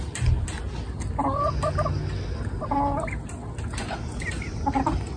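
Chickens clucking quietly: a few short calls about one and a half seconds in, another around three seconds, and fainter ones near the end.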